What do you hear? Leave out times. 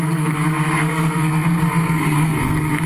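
Gaui 500X quadcopter's electric motors and propellers running with a steady hum in flight, heard from the camera on its frame.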